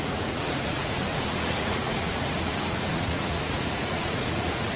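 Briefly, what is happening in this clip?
Waterfall pouring steadily: a constant, even rush of falling water with no breaks.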